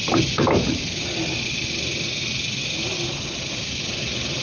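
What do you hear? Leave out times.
Scattered metal clicks, taps and the odd ringing clink of a wrench worked on a truck's front brake caliper bolts, which are being turned out slowly by hand, over a steady background hiss.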